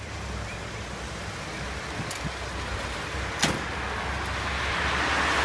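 Outdoor street ambience: a steady rushing noise over a low rumble, growing louder toward the end, with one sharp click a little over halfway through.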